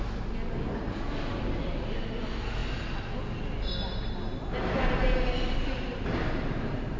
atmosphere recording of the foyer of the zkm (center for art and media technology)in karlsruhe - an info center and open space cafe area with accompanied book shop
soundmap d - topographic field recordings und social ambiences
4 June 2010, 10:47